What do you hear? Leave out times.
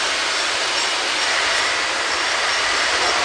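Steady mechanical din of a covered container-truck yard with trucks running, an even noise carrying a faint high whine.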